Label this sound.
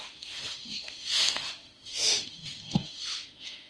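dough kneading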